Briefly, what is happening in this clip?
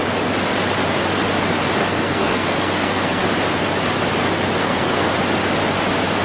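Loud, steady rush of turbulent white water: the hydroelectric plant's outflow churning past concrete piers and running down rocky rapids.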